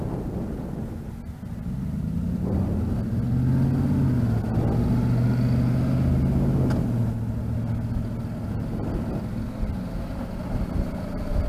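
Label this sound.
motorcycle engine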